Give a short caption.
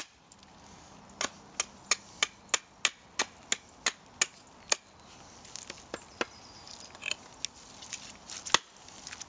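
Hatchet splitting kindling on a wooden chopping block.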